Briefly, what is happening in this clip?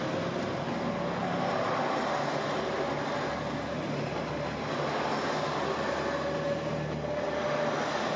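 A JR Hokkaido 283 series diesel multiple unit pulling out of a station, its diesel engines running under power as the cars roll past on the rails.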